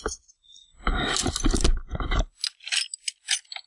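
A galvanized metal chicken feeder being handled and carried: a scuffling clatter with a couple of sharp knocks about a second in, then a quick run of light metallic clinks.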